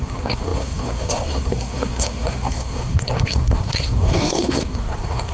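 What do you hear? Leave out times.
Close-miked mukbang eating sounds: a man chewing and biting on braised pork leg and noodles, with many wet mouth clicks and smacks.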